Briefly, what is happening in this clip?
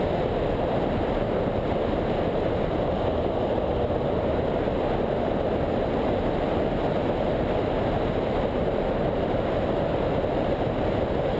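Steady, loud wind noise rushing over the microphone of a camera mounted on a hang glider's wing in flight.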